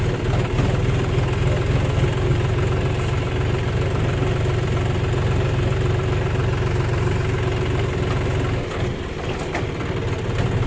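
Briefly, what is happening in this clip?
John Deere 5039D tractor's three-cylinder diesel engine running steadily while driving, its note easing off briefly a couple of times.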